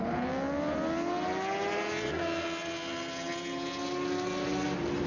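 Two sport motorcycles accelerating hard down a drag strip, their high-revving engines climbing steeply in pitch. There is an upshift about two seconds in and another about four and a half seconds in.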